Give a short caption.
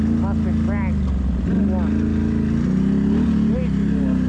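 ATV engine running under way, its pitch rising and falling with the throttle.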